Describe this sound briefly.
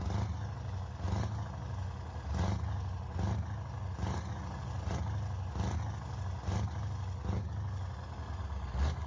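Heavy truck's diesel engine running, heard close to its triple chrome exhaust pipes: a deep steady note with repeated short surges in loudness.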